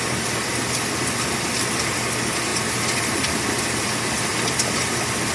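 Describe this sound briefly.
Steady thunderstorm rain falling, an even hiss with scattered faint drop ticks.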